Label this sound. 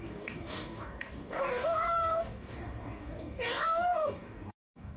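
cat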